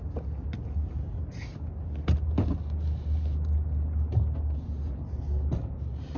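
Rope being hauled hand over hand up through a metal roof hatch, with a few sharp knocks and clicks, the loudest about two seconds in, over a steady low rumble.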